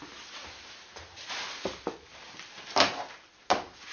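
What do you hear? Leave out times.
Irregular clunks, knocks and rustling as a Hauck Viper stroller frame is handled and lifted, partly unfolding.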